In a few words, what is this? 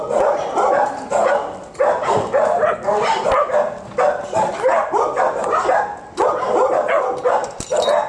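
dog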